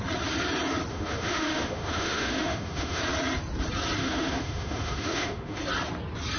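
Herb leaves being rubbed and pressed by hand against the surface of a wide metal pan: repeated dry rustling and scraping strokes, about one a second, as the herbs are rolled for tea.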